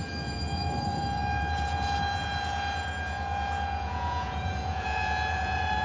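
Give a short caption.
Freight train starting from a stop.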